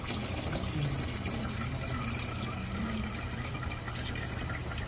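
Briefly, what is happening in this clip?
Steady trickle of running water with a low, even hum underneath.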